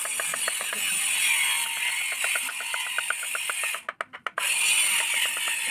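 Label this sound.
mallet and chisel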